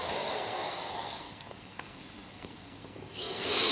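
A woman's audible breath in, a short hiss that swells near the end just before she speaks; otherwise near silence.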